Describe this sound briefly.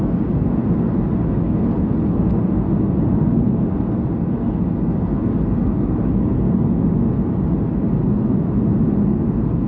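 Steady low rumble of a car's tyres and engine heard from inside the cabin while driving on a highway.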